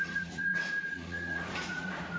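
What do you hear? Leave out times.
A high whistled tone held in long notes that step up and down in pitch, over a steady low machine hum, with a few sharp knocks.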